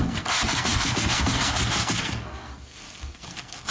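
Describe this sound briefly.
Hand sanding an oak cabinet door with a sanding pad: quick back-and-forth abrasive strokes that stop briefly a few times. This is the scuff-sanding of the washed door before it is primed.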